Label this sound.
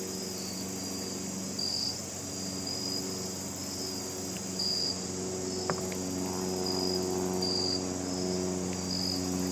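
cricket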